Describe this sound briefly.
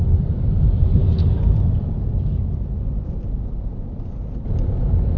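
Car driving at town speed, heard from inside the cabin: a steady low rumble of engine and tyre noise.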